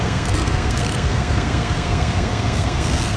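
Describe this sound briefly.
Steady roar of fast, rain-swollen river water rushing below a low dam, with a few faint light clicks.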